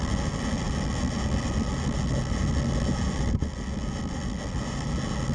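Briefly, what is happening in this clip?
Tamiya Grasshopper RC buggy driving on tarmac, heard from a camera mounted on the car: its electric motor and gears whine steadily over tyre and chassis rattle noise.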